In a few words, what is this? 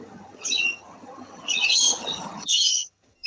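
bird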